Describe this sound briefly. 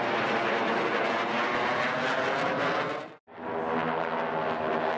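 Aircraft flying overhead.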